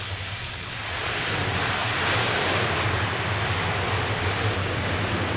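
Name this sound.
turboprop aircraft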